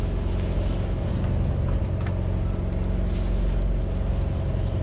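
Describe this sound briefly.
A fishing boat's motor running steadily with a low, even hum.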